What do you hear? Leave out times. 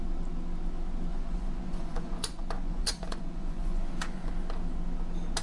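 A steady low electrical hum.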